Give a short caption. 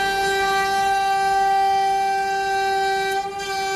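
Business Start CNC router spindle running at a steady high-pitched whine as the cutter surfaces its plywood table, with a few brief dips along the way.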